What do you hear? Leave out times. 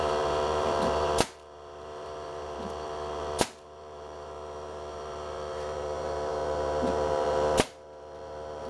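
Pneumatic brad nailer firing sharp single shots into cedar boards, about eight spread through.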